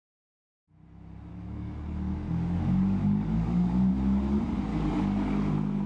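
Ferrari 458 Italia's 4.5-litre V8 running at low revs as the car drives slowly past. The sound comes in about half a second in and grows louder as the car approaches, then holds steady.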